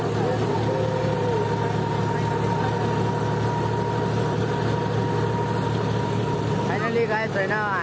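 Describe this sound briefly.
John Deere 5050D tractor's three-cylinder diesel engine running steadily while the tractor drives along.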